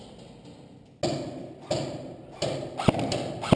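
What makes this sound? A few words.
airsoft gun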